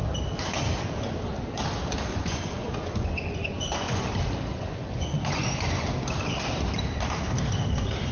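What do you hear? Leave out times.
Badminton rally.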